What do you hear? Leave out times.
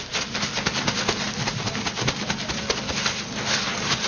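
Paper kitchen towel rustling and crinkling as hands press and rub it over a salt-cured duck breast to blot it dry.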